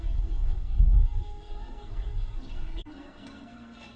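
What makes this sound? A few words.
birds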